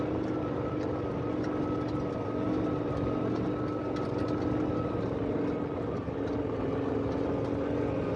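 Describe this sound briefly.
Turbocharged LS V8 of a Tatum sand car running under way across the sand, its engine note held at a steady pitch.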